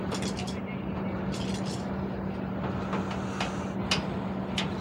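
A steady low hum with a scattering of light clicks and knocks.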